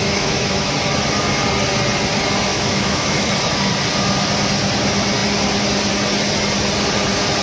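Steady drone of industrial air compressors running, a constant low hum under an even rushing noise with no change in pitch or level.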